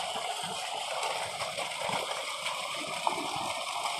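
Tube well outlet pipe pouring a strong jet of water into a concrete tank and over a person standing under it: a steady rush and splash of falling water.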